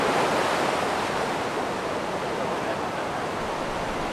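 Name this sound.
surf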